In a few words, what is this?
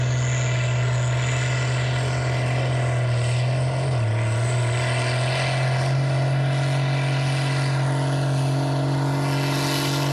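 tractor engine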